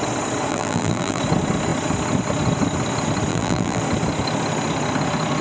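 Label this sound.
diesel engine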